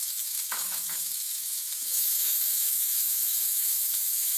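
Chopped onion sizzling in hot mustard oil with cumin seeds and a dried red chilli in a non-stick wok, stirred with a spatula. The sizzle grows louder about two seconds in.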